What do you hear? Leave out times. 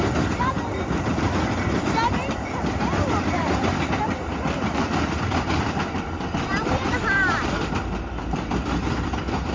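A Metra diesel commuter train of bilevel cars passing across the water: a steady low engine rumble.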